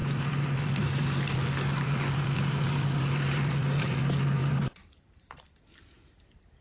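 Chicken and vegetables sizzling in a frying pan as they are stirred with a wooden spatula, over a steady low hum. The sound cuts off about four and a half seconds in, leaving quiet with a few faint taps.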